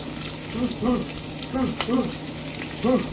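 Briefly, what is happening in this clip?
Food sizzling on the stove, a steady frying hiss.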